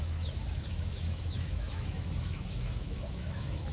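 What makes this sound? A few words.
water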